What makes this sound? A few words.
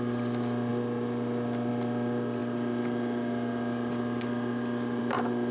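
sewing machine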